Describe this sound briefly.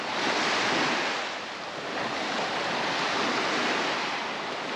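Baltic Sea surf breaking on a sandy beach.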